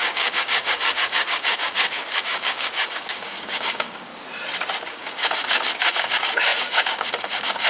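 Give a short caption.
Small hand saw cutting through a wooden stick in quick, even strokes.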